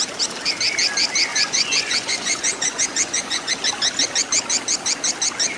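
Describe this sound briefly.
Birds chirping over the steady rush of a stream running over rocks. A fast, evenly repeated high chirping goes on throughout, with other shorter calls in between.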